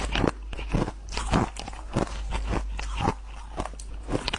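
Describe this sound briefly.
Ice being bitten and chewed close to a clip-on microphone: a rapid run of sharp, crackly crunches of frozen chunks.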